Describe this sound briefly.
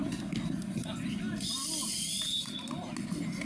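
Sound of an outdoor mini-football match: players' indistinct shouts and calls over a steady low background rumble, with scattered sharp knocks of the ball being kicked.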